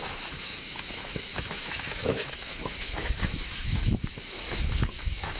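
Steady high-pitched insect shrilling, with footsteps on dry ground and scattered low thumps, heavier in the second half.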